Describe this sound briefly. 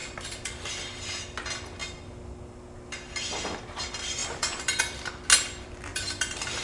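A cleaning rod with a cloth swab being pushed and pulled through a Charles Daly semi-automatic shotgun's barrel, scraping and clinking in irregular strokes.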